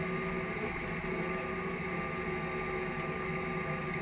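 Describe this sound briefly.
Case IH tractor's diesel engine running steadily under load while pulling a field cultivator, heard from inside the cab.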